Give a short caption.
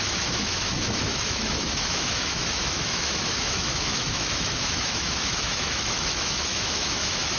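Steady heavy rain falling.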